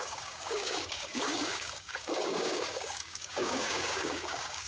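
Muddy shallow water splashing and sloshing in surges every second or so as a fine-mesh net is dragged through it by a person wading.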